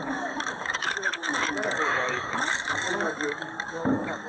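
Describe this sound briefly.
Indistinct voices of players in the distance, mixed with scattered sharp clicks and knocks and a constant rustle from movement around the camera.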